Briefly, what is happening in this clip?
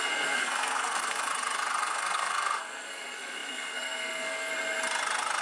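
End mill on a CNC mill cutting power slots into a cast-iron flathead Ford engine block: a steady spindle whine with the noise of the cut.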